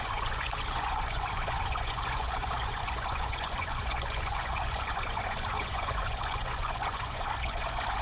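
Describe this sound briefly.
Water trickling from a bamboo spout and splashing onto wet rocks below, an even, unbroken pouring sound.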